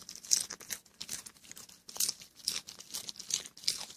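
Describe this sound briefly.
Miniature pinscher chewing a crisp lettuce leaf: irregular crunches and tearing, with pauses in between.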